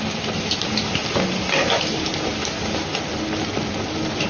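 Pakoras deep-frying in hot oil in a kadhai: a steady sizzle with scattered small pops, and a sharp click about one and a half seconds in as the metal spoon stirs them.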